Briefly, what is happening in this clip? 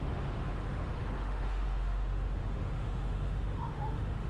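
Motorcycle running in traffic with steady engine and road rumble, and dogs in cages on a pickup truck whining and yelping.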